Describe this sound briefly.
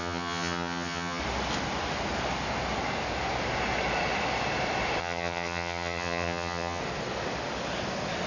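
River water rushing steadily, an even, unbroken hiss of flowing water.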